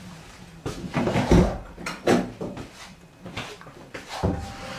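Several separate knocks and thuds, spread out over about five seconds.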